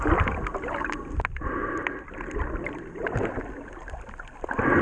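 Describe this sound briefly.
Muffled underwater sound of shallow water moving over rocks.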